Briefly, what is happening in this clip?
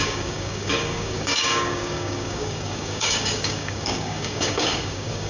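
Fried chicken pieces being tipped from a steel plate into a pan of simmering chili-tomato sauce and stirred with a spatula: repeated knocks and scrapes of plate and spatula against the pan over a steady sizzle.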